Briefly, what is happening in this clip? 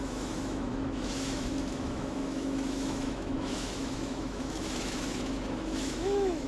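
Posho mill grinding maize.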